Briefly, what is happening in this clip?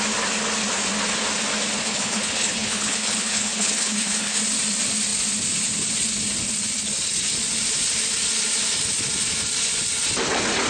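Class 101 diesel multiple unit passing close by, its underfloor diesel engines giving a steady hum over a rushing noise of wheels and rails.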